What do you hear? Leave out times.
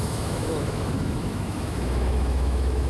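City traffic on a rain-wet street: a steady hiss of tyres and engines.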